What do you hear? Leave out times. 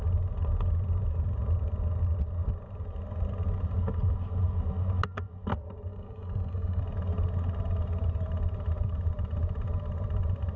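Steady low rumble of a bicycle rolling over brick pavement, recorded from the handlebar.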